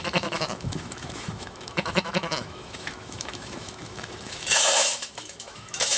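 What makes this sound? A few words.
goat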